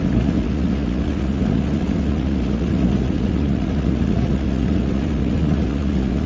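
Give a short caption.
Car engine running, heard from inside the cabin, with heavy rain hissing on the car.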